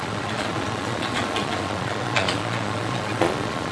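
A few faint, irregular clicks from a computer keyboard and mouse as a setting is entered, the loudest about two and a half and three and a half seconds in, over a steady low hum.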